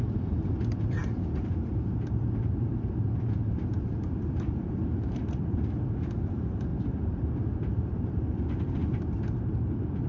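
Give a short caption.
Steady low rumble of engine and airflow noise inside the cabin of an Airbus A350-900 descending on final approach, with a few faint ticks over it.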